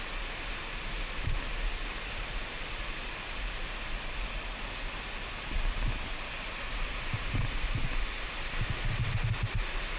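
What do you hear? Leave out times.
Steady rush of flowing water from a cave stream, with irregular low knocks and bumps scattered through it.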